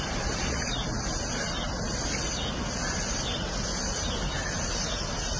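Steady rushing of fast-flowing floodwater, mixed with wind noise on the microphone.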